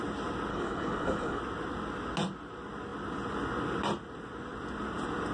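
Steady hiss of room noise, broken by two sharp clicks, the first about two and a half seconds in and the second about a second and a half later.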